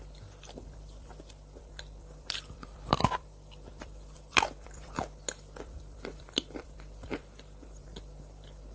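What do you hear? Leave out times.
Biting and chewing a chunk of white chalk coated in cocoa sauce, close to the microphone: scattered sharp, crunchy clicks.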